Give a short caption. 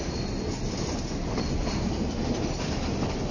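Sri Lanka Railways Class M6 diesel locomotive pair hauling a passenger train, heard from a coach window: steady rumble of wheels on rail and engines, with short high wheel squeals now and then on the curves.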